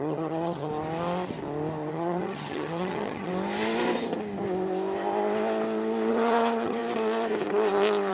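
Rally car engine revving hard on a dirt stage. Its pitch climbs and drops a few times with gear changes and throttle, then holds high and steady for several seconds as the car slides through the corner.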